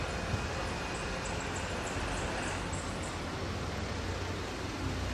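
Steady roadside traffic noise: a low rumble under an even hiss, cutting off suddenly near the end.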